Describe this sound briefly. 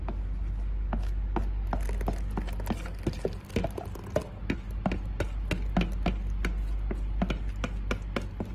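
Food being prepared with kitchen utensils: irregular knocks, clicks and scraping.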